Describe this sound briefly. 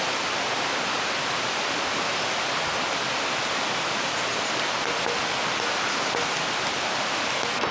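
Steady rain falling on wet road and forest foliage: an even, continuous hiss.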